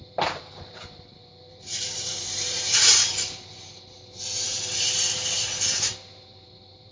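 A tool scraping the clay at the base of a cup on a spinning potter's wheel: two long hissing scrapes of about a second and a half each, with a short swish near the start and another near the end, over the steady hum of the wheel's motor.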